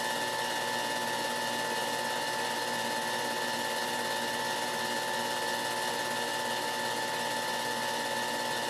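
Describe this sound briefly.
Film projector running: a steady mechanical whir holding several fixed tones, unchanging throughout.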